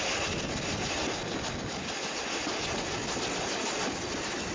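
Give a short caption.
Steady running noise of a steam-hauled wooden passenger carriage in motion, heard from an open window: wheels clattering on the rails, with wind.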